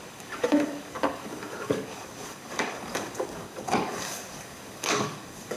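Hands pushing a new rubber upper radiator hose onto its engine fitting: scattered short knocks, clicks and rubbing, about half a dozen in all, the loudest about five seconds in.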